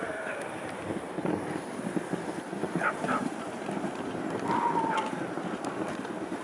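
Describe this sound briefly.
Dog sled running over packed snow behind a team of huskies: a steady rough hiss and patter from the sled runners and the dogs' paws, with a few short high squeaks.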